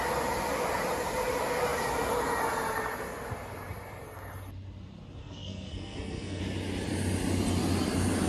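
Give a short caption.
A Lumo Class 803 electric train passing at speed, with a whine that falls slightly in pitch.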